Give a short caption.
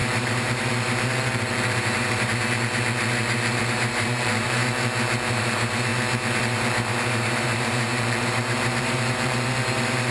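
The six brushless motors and propellers of a Y6 multirotor in flight, heard through a GoPro hardmounted to the frame's landing gear: a steady buzz with a layered whine that drifts slightly up and down in pitch.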